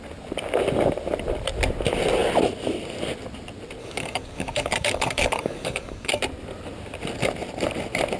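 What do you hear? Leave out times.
Tikka T3 bolt-action rifle being handled: soft rustling.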